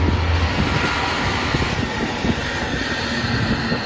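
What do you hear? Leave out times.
Heavy municipal dump truck driving past.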